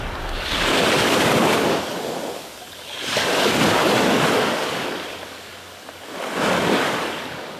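Small waves washing onto a sandy shore, the surf swelling and falling away three times, about three seconds apart.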